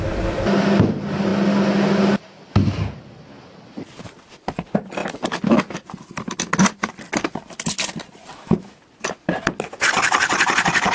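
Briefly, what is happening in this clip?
Sash clamps knocking as a glued-up panel is clamped.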